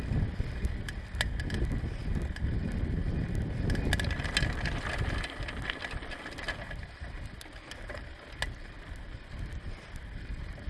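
Bicycle ridden over a rough grass and stone path: a low rumble from the tyres and frame, with scattered small clicks and rattles from the bike. The rumble eases off about halfway through.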